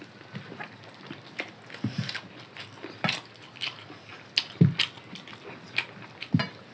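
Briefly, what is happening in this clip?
Close-up eating sounds of two people eating rice and chicken curry by hand: chewing and lip smacking, heard as many short, sharp clicks with a few soft low thumps in between.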